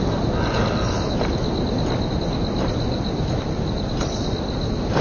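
Forest ambience: a high, steady insect trill pulsing quickly, with scattered footsteps on the forest floor and one louder snap near the end.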